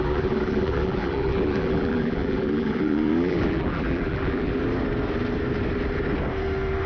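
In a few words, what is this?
motorcycle engine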